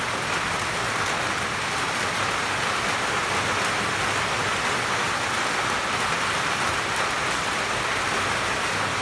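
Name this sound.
rain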